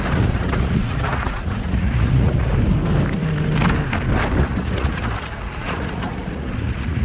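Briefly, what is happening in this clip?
Mountain bike riding fast down a gravel and dirt singletrack: wind rumbling on the action camera's microphone and tyres crunching over the trail, with frequent clicks and rattles from the bike over rough ground.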